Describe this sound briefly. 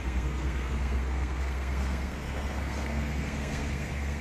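Heavy diesel trucks passing close by in steady road traffic.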